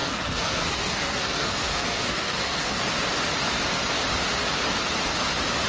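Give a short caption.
Miners Falls, a waterfall plunging down a sandstone cliff into a rocky pool, rushing with a steady, even sound of falling water.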